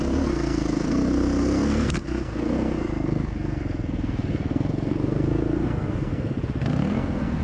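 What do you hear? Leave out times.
Enduro motorcycle engine running under load, its revs rising and falling continually with the throttle.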